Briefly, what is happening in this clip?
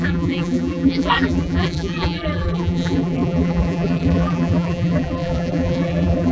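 Wind buffeting the microphone: a loud, steady low rumble, with faint voices of people talking underneath it.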